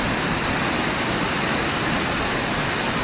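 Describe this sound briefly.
Steady, even rush of flowing river water.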